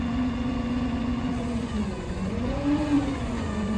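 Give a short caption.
Autocar roll-off garbage truck's engine running at a steady raised speed while the hydraulic tarp arm works.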